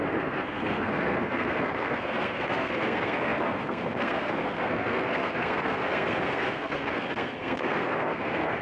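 Wind rushing over a helmet-mounted camera's microphone on a moving Suzuki DR 350 single-cylinder dirt bike, with the bike's running mixed in beneath. The sound dips briefly near the end.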